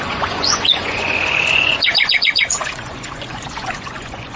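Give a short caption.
Common nightingale singing.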